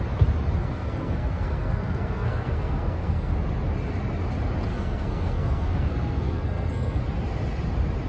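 City street traffic: a steady low rumble of passing vehicles, with one brief thump about three-quarters of half a second in.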